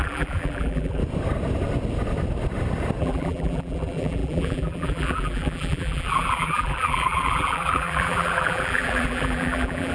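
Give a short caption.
BMW E36 328i drifting: its engine running hard under heavy wind rush on the body-mounted camera.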